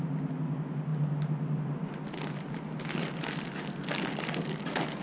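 Plastic parts bags crinkling and crackling as they are handled, the crackles growing busier in the second half.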